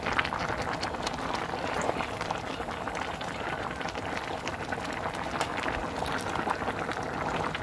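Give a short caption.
Pot of thick spicy stew boiling hard, a steady bubbling.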